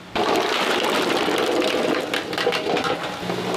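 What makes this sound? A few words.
running water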